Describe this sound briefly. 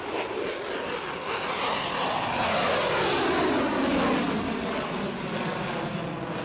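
F-22 Raptor's twin Pratt & Whitney F119 turbofan engines running at high power as the jet flies past.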